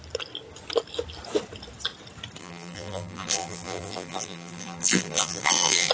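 Close mouth sounds of a person chewing soft lontong sayur (rice cake in vegetable curry), with small wet clicks. About five and a half seconds in, a louder cluster of clinks as the metal spoon scoops from the ceramic bowl.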